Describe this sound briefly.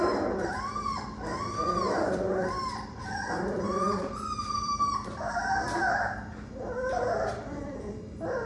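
A litter of month-old American Pit Bull Terrier puppies whining and yipping.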